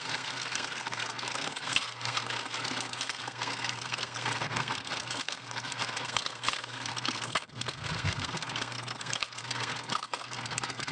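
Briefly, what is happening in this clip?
Royal Sovereign FS-500 electric coin sorter running while coins are poured into its hopper: a dense, continuous clatter of coins rattling through the sorting track and dropping into the tubes, over a steady low motor hum.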